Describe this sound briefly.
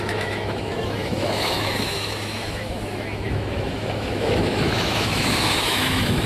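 Busy chairlift loading area: a high-speed detachable chairlift running.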